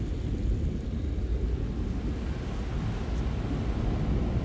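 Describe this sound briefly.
A low rumbling noise that slowly swells louder.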